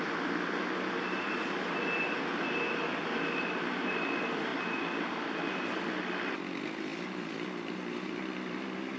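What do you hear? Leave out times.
Steady rumble of city road traffic.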